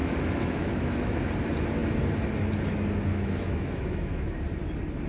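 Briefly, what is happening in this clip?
Volvo B7TL double-decker bus driving, heard from the upper deck: its ZF automatic gearbox whines, a tone that steps up and slides back down several times as the bus speeds up and slows, over the drone of the Volvo D7C six-cylinder engine and its turbo hoovering, with road noise.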